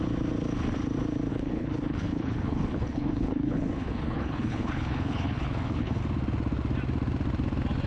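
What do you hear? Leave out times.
KTM dirt bike's single-cylinder engine running under way, its pitch rising and falling with throttle and gear changes.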